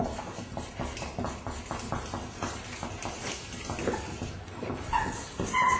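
Marker pens scribbling fast on paper: a quick run of short strokes, with a couple of brief squeaks from the felt tips near the end, the second the loudest.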